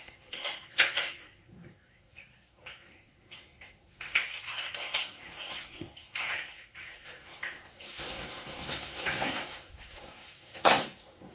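Macaws playing on their perches: scattered scrapes, clicks and rustles, with a longer scraping stretch and then two sharp knocks near the end.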